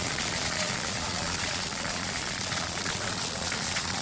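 Dry crop stubble and weeds burning across a field, the flames crackling steadily with many small sharp pops.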